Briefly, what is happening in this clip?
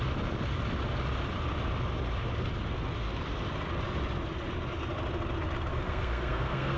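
Suzuki FZ 50 moped's small two-stroke single-cylinder engine running while riding on a gravel and dirt road, mixed with steady wind and tyre noise.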